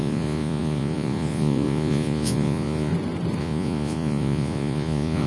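Car engine idling, heard from inside the cabin as a steady low hum, with a couple of brief sharp ticks about two and four seconds in.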